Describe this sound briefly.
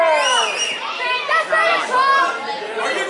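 Several voices shouting and calling out over crowd chatter in a large hall, with loud, high-pitched, drawn-out yells.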